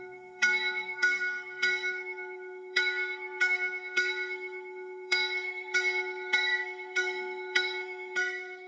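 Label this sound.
church bell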